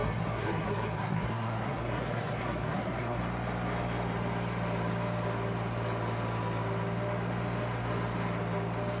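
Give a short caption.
Lawn mower engine running steadily at a constant speed.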